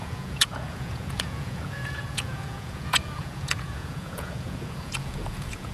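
Sharp clicks and snaps, roughly one a second, as small Baccaurea fruits are cracked open, peeled by hand and eaten, over a low steady hum.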